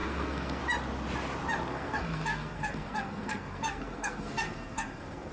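A bird calling in a quick run of short, clipped calls, about three a second, for around five seconds.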